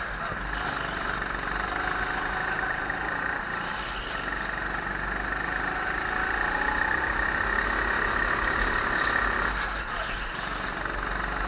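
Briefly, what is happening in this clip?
Go-kart engine heard on board, running hard with its pitch rising along the straights and dropping back sharply at each corner, several times.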